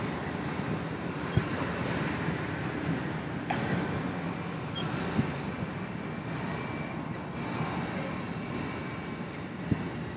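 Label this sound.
passenger train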